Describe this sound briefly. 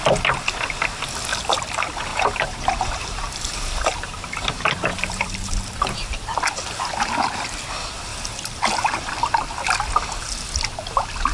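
A canoe being paddled: small splashes and drips of water from the paddle strokes and water lapping along the hull.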